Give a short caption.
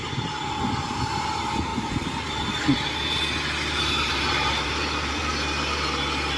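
Engine of a tracked rice-transport carrier, loaded high with sacks of rice, running steadily as it drives past close by.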